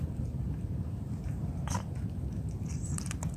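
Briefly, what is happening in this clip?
Stray cats crunching dry kibble off concrete, with sharp crunches coming irregularly over a steady low hum.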